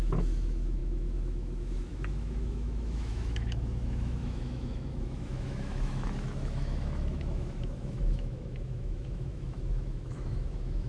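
Car driving, heard from inside the cabin: a steady low rumble of engine and tyres on the road, with a few light clicks.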